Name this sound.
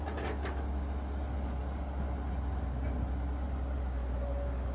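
heavy machinery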